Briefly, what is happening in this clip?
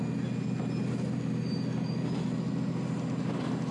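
Inside a KiHa 47 diesel railcar under way: the diesel engine drones steadily under the rumble of wheels on the rails.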